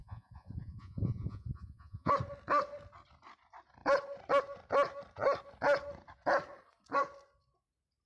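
Shepherd dog barking in short, same-pitched barks: two, a pause, then seven more at about two a second before stopping.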